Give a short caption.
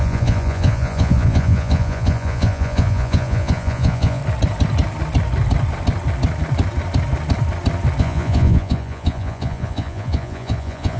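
Lister D single-cylinder, hopper-cooled stationary engine of a sheep shearing set running steadily at idle with an even, rapid firing beat.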